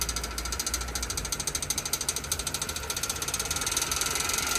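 Homemade bicycle automatic gear-changer (spring-loaded cone variator) and chain drive turning steadily under hand pedalling, with a rapid, even mechanical clicking and a faint steady whine.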